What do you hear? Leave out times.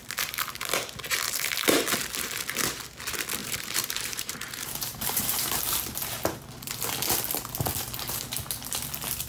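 Clear plastic packaging crinkling and crackling as a rolled blackboard sheet is unwrapped and pulled out of it, with irregular sharp crackles.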